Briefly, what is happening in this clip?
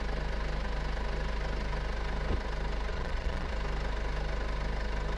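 Infiniti Q50 running, heard from inside its front wheel well: a steady mechanical drone with a low, evenly pulsing hum.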